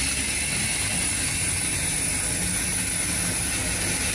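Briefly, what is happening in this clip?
0 gauge model steam locomotive running slowly along the layout's track: a mechanical whirring and clicking of its motor, gears and wheels on the rails, with a low rumble from the track.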